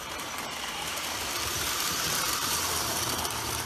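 1954 Lionel electric toy train running on its metal track: the locomotive's motor and gears whirring, with the wheels clattering over the rails, getting louder over the first two seconds or so.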